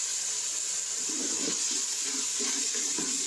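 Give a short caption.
Tomatoes, green chillies and ginger paste sizzling in hot oil in a metal pot with a steady hiss, stirred with a slotted metal spoon that scrapes and clicks against the pot now and again.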